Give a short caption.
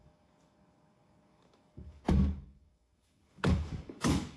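Sharp thuds.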